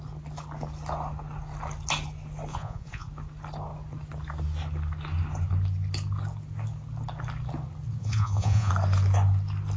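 Close-up mouth sounds of people chewing pizza and a bready puff roll, with biting and a few sharp crunchy clicks, the sharpest at the start and about one and a half seconds in. A steady low hum runs underneath and grows louder from about halfway.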